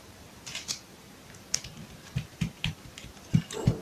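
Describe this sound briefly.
Light clicks and taps from hands handling rhinestone trim strips on a clear plastic sheet.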